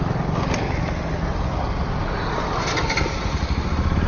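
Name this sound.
vehicle engine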